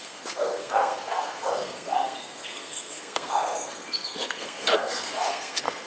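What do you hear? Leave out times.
Short animal calls at irregular intervals, with small birds chirping high now and then in the background.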